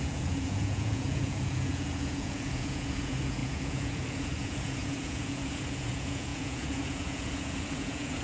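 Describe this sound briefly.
A steady low engine-like hum with a constant hiss over it, unchanging throughout.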